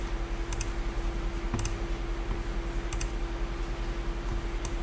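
A handful of sharp, irregularly spaced clicks from a computer mouse and keyboard, over a steady low hum.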